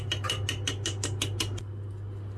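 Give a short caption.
Kitchen food-prep handling sounds. A utensil scrapes ground meat into a ceramic bowl.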